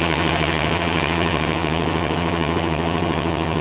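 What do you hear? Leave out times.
Large band sawmill running and sawing lengthwise through a trembesi (rain tree) log: a steady machine hum under the hiss of the blade in the wood.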